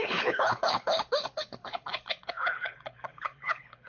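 A girl giggling in a long fit of laughter: a loud burst at the start, then a run of quick, short giggles that tapers off.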